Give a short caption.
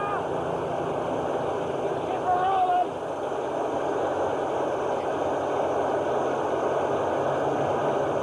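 A motorboat engine running steadily.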